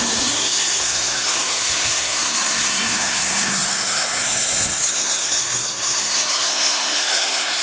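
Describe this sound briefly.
Air Tractor crop duster's turboprop engine whining, its pitch falling slowly as the turbine winds down.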